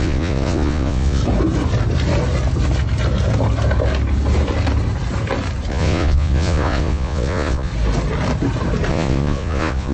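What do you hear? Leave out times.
Calf tearing and chewing fresh-cut green grass: an irregular run of crunching chews and rustling blades.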